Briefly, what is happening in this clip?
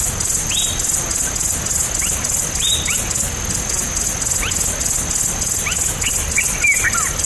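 Nature ambience: a steady, evenly pulsing high insect trill.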